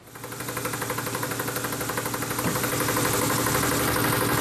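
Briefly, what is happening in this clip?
Engine idling.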